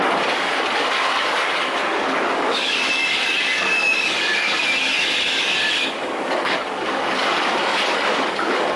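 Menck M152 cable excavator working a wrecking ball: steady mechanical noise from its machinery and cables, with a high metallic squeal for about three seconds in the middle.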